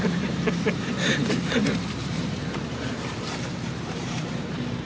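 Outdoor background sound: muffled voices talking with a few light clicks in the first couple of seconds, then a steady low hum.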